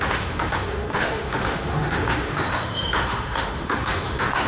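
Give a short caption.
Table tennis rallies: the ball clicking off paddles and tabletops in quick back-and-forth exchanges, with more clicks from several tables in play at once across a large hall, and voices murmuring in the background.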